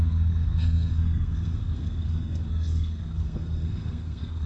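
Riverbank ambience: a steady low rumble, with a continuous high insect drone above it and a few short bird chirps about a second and three seconds in.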